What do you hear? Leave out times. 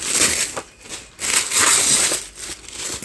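Thin plastic wrapping and a paper mailer crinkling and rustling as they are torn open and pulled off, uneven, with many short crackles.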